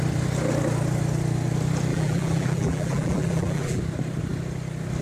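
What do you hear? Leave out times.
Motorcycle engine running steadily while riding at low cruising speed.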